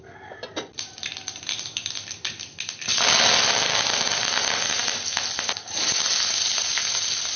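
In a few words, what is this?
chopping and frying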